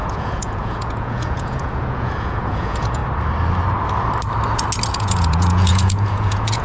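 Metal climbing carabiners and gear clinking as they are handled, with light clicks that come thicker in the second half, over a steady low rumble.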